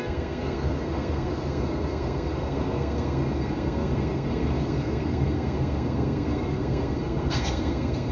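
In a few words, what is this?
engine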